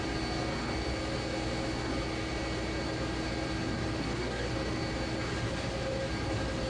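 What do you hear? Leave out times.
Fadal VMC4020HT CNC vertical machining center powered up, giving a steady hum with several constant tones while its axes are jogged by handwheel.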